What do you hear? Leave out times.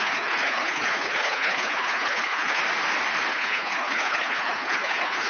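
A large crowd applauding, long and steady, many hands clapping without a break.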